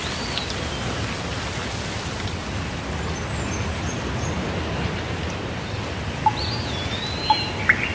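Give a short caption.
Steady rain falling.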